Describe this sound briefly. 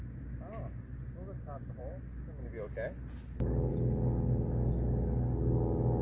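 Open-air golf-course ambience with faint wavering calls.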